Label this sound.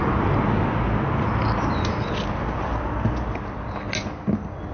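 light switch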